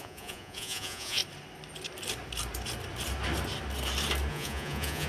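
Rubbing, scraping and light knocks as a cardboard template and a piece of cut tyre rubber are handled and pushed around on a workbench. A low steady rumble rises from about halfway through and grows louder.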